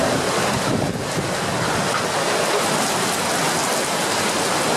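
Heavy thunderstorm downpour: a steady hiss of rain pelting pavement and standing water, dipping briefly about half a second in.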